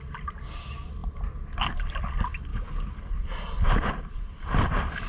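Water sloshing and splashing close to the microphone over a steady low rumble, with two loud splashes about four and five seconds in.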